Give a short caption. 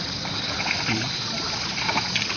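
Water and mud sloshing as a water buffalo drags a wooden plough through a flooded rice paddy.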